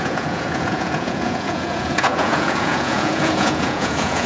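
Skateboard wheels rolling on a concrete sidewalk, a steady rumble, with a sharp clack about two seconds in and a few more near the end.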